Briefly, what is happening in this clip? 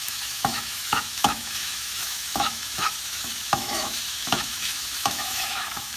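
Diced chicken frying in a non-stick pan with a steady sizzling hiss.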